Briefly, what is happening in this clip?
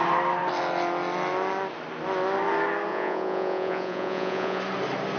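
A pack of race cars accelerating together, many engines revving up through the gears at once, their pitches rising and overlapping.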